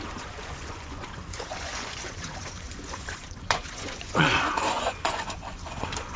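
A hooked fish splashing at the water's surface as it is reeled to a landing net: a sharp click, then a short burst of splashing about four and a half seconds in, the loudest moment. Under it runs a steady low rumble.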